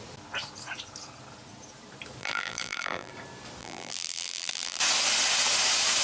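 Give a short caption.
A run of sharp clicks and knocks from kitchen handling.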